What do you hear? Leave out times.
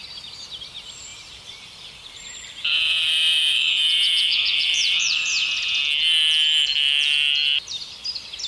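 High-pitched animal calls: rapid chirping trills throughout.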